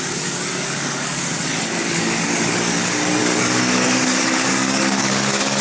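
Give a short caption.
A Volvo B7R diesel coach's engine running as it pulls past, with tyre hiss on the wet road.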